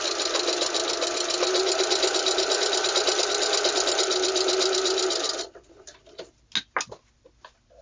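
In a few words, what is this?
sewing machine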